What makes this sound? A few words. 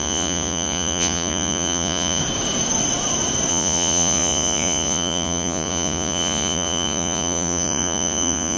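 insects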